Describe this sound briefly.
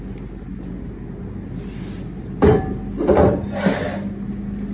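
Cooking sounds.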